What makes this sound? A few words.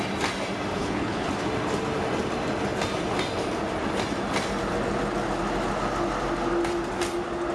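diesel train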